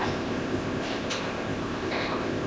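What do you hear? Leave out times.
Sharp knocks on steel pallet racking being assembled.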